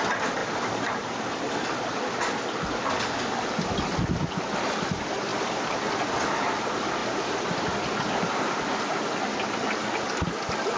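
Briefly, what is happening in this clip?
Aquarium filtration in a fish room: a steady rush of running and bubbling water from the tank filters and air-driven sponge filters.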